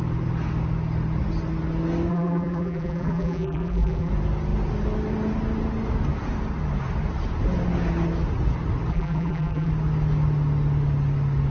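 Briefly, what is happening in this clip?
Maserati GranTurismo's V8 engine and exhaust while driving. It holds a steady note for long stretches and climbs in pitch a few times, with sudden steps in pitch typical of gear changes.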